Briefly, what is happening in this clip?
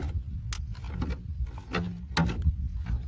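Clear plastic jar knocking and clicking as watermelon chunks are set into it by hand: a handful of sharp knocks.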